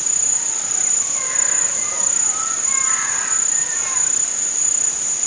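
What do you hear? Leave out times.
Steady, high-pitched trill of an insect chorus, unbroken throughout.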